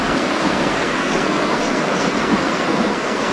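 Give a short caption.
Shallow river water rushing steadily over a stony riffle.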